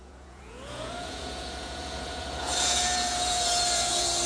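Table saw motor spinning up, its whine rising and then holding steady. About three seconds in, the blade starts ripping through a wooden board and the sound becomes much louder, the cut running on steadily.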